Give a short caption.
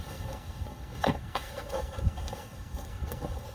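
Flat-blade screwdriver prying plastic retaining clips out of a car's wheel-arch liner.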